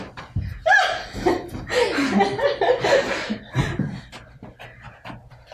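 Women panting hard with exertion while grappling, in heavy breathy bursts mixed with short strained voice sounds, busiest from about half a second in to halfway through.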